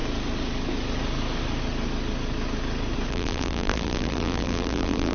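Steady outdoor background noise with a faint low hum that grows stronger near the end, and one sharp crack just after the start.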